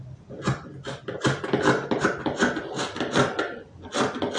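Scissors snipping through fabric, a run of short repeated cuts along a pattern line, with a brief pause shortly before the end.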